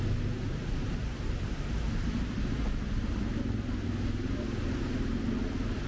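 Road traffic in heavy rain: a steady low rumble of vehicle engines and tyres on the wet road under a continuous hiss of rain.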